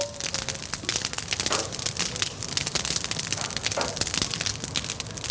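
Open flames of burning torches crackling, a dense irregular patter of small pops.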